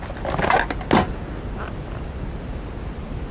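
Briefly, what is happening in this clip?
Cardboard toy-train box handled in the hands.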